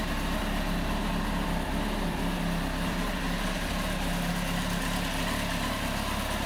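Kawasaki ZX-10R's inline-four engine idling steadily, with no revving.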